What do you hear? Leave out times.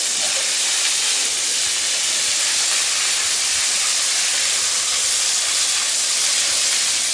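A hose jet of water spraying over cattle, a steady hiss of spray hitting and running off the animals.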